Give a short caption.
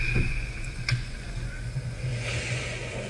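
Ice hockey play at the net: a cluster of sharp knocks from puck, sticks and skates around the goal.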